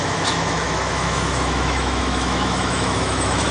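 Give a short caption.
Steady low rumble of motor vehicles, with indistinct voices over it.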